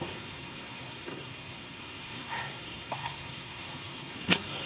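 Spiced onion-tomato masala sizzling steadily in oil in a steel kadhai, being fried until the oil separates. There is one sharp tap about four and a half seconds in.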